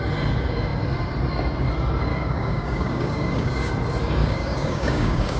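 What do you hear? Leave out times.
Steady low rumble of gym room noise while a strength machine is worked through its repetitions.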